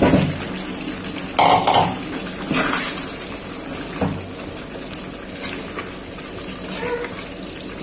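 A spatula knocking and scraping against a bowl and a frying pan as fried vegetables are tipped into a thick cream sauce: several sharp knocks in the first half, then quieter stirring.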